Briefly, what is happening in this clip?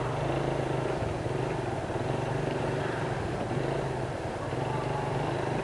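Motorcycle engine running steadily while riding at low speed, an even hum heard from the rider's seat with road noise underneath.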